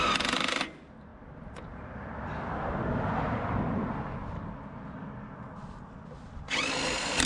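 Cordless power tool with a socket tightening the lug nuts on a trailer wheel: two short motor bursts of about a second each, one near the start and one near the end. In between, a broad rushing noise swells and fades.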